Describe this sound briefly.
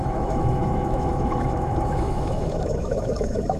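Underwater ambience.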